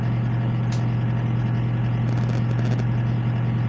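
Steady low electrical hum in the background of a home streaming microphone, with a faint click about a second in and a few faint ticks between two and three seconds.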